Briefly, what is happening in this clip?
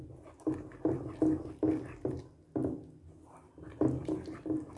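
A wooden spoon stirring a thick, sticky mixture of melted glycerin soap and petroleum jelly in a metal pan.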